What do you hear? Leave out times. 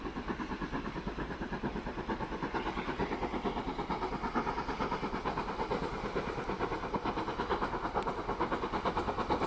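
Steam locomotive hauling a passenger train, working steadily with a rapid chuffing exhaust. It grows steadily louder as it approaches.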